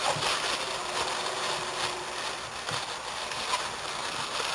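Plastic bag wrapping rustling and crinkling while headphones are handled and lifted out of a cardboard box, with a few soft clicks and knocks.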